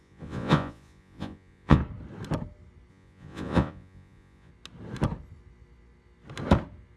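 Hard plastic clunks and rattles from a Milwaukee organizer box shifting on its PACKOUT base: about five heavy knocks roughly a second and a half apart, with lighter clicks between them.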